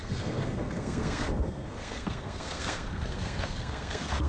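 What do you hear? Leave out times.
Wind buffeting an action camera's microphone, with seawater sloshing and splashing around the camera as it is carried at the surface of shallow water. Uneven gusts.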